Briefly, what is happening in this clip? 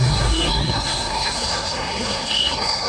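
Small electric motor running steadily, driving a miniature chaff cutter's flywheel and blade by string belts.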